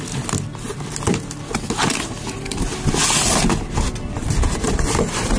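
Cardboard shipping box being pulled open by hand: the flaps rustle and scrape, with a string of sharp crinkles and knocks and a louder scraping rush a little past the middle.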